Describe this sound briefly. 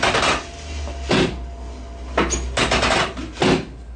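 About a dozen sharp knocks and thuds at irregular intervals, some in quick pairs, from a chiropractic treatment table as the right hip of a patient lying face down is adjusted with hand thrusts.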